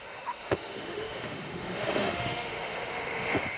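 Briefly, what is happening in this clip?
Roomba robot vacuum running, heard from on top of the machine: a steady whir of its motor and brushes with several sharp knocks spread through the stretch as it bumps into things.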